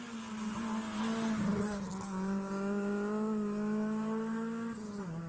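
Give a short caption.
Race car engine revving hard, climbing in pitch and breaking at each gear change as the car accelerates up the road toward and past close by.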